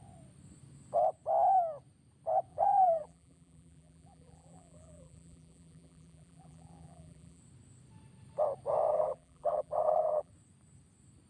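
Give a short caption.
Spotted doves cooing.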